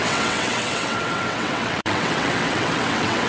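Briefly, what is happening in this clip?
Steady hissing, rumbling machinery noise of running stationary steam engines.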